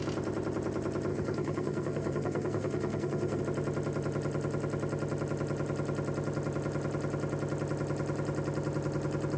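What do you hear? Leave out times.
Homemade tin-can Stirling engine running fast and steadily at about 630 rpm, a quick, even mechanical beat.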